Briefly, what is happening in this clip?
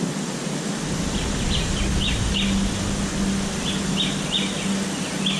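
Small birds chirping in short, high, repeated notes, coming in scattered groups, over faint steady background noise.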